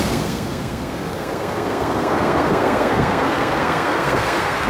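Sea waves washing up a pebble beach and drawing back, the stones rattling in the backwash, with wind buffeting the microphone.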